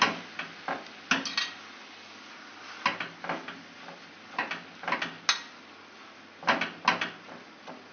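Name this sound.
stirring pan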